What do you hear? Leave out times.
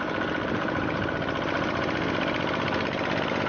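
Two-wheel walking tractor's single-cylinder diesel engine running steadily under load as the cage-wheeled tiller pulls through flooded paddy mud.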